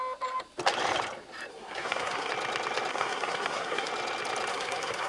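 Computerized sewing machine beeping twice, then starting up about one and a half seconds in and running steadily at speed, its needle stitching rapidly while free-motion quilting (stippling) through the fabric.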